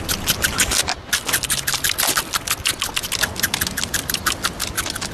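Termites gnawing through wood: a fast, irregular run of dry crunching clicks, many per second.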